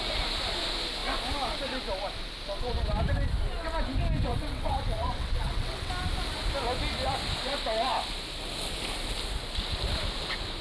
Small port, Sound of the waves, Many tourists